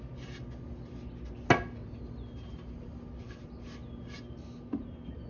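Weathered wooden boards being handled against a wooden frame: one sharp wooden knock about one and a half seconds in and a lighter knock near the end, over a steady low hum.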